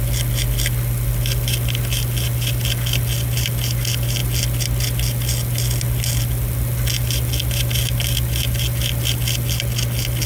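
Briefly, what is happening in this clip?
Monarch caterpillar chewing a milkweed leaf.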